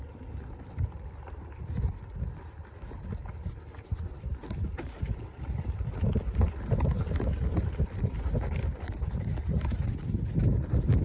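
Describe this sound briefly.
Mountain bike being ridden over rough ground: wind buffeting the microphone, tyre noise and a dense rattle of small clicks and knocks from the bike.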